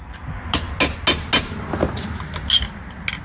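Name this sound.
hammer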